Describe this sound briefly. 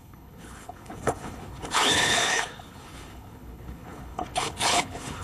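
Cordless drill boring a 17/32-inch hole through the back side of a vehicle frame in three runs at a steady pitch.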